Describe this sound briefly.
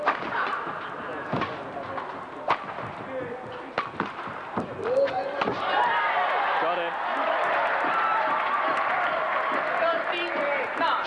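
A badminton rally.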